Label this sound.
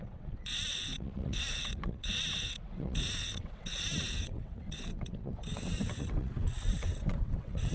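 fishing reel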